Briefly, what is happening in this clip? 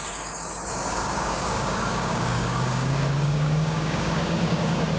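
Parade cars and trucks driving slowly past, engines running, with engine notes rising and falling as vehicles pull through.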